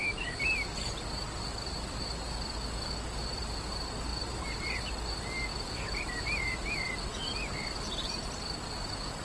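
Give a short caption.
Shallow river flowing over stones with a steady rushing.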